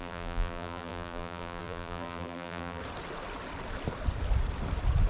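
Steady wind hiss, with gusts buffeting the microphone as a low rumble from about three and a half seconds in.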